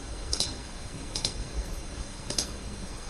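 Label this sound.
computer mouse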